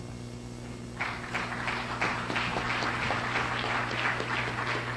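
Audience applauding, starting about a second in, over a steady low electrical hum.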